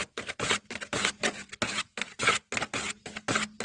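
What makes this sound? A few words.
body filler mixing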